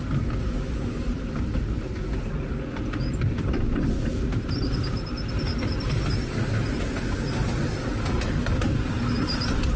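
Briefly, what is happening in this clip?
Steady low rumble of a miniature railway train running along the track, with scattered light clicks.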